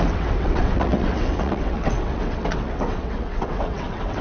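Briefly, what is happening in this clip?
Passenger coaches of an excursion train rolling past close by: a steady rumble of wheels on rail with rapid, uneven clacking of the wheels over the track.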